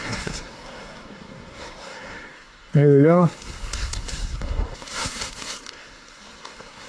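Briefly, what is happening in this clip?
Chainsaw cutting through a fallen tree, running at high revs with its pitch sagging and recovering as the chain bites into the wood.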